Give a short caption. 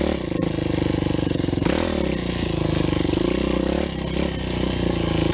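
Engine of an off-road motor vehicle running under load.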